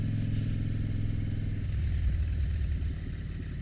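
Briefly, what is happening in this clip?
2007 Harley-Davidson Dyna Street Bob's Twin Cam V-twin engine running under way through short-shot aftermarket exhaust pipes.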